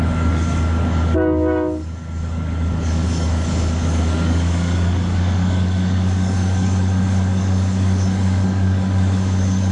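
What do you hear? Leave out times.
GE 80-ton diesel-electric switcher locomotive on the move.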